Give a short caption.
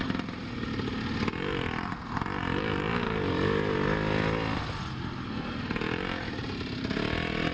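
Small two-stroke petrol engine of a 1/5-scale Primal RC monster truck revving up and down as it is driven hard, its pitch rising and falling again and again with the throttle.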